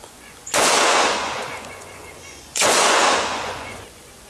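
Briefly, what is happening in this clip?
Smith & Wesson 686-4 revolver, a .357 Magnum with a 4-inch barrel, fired outdoors in single shots.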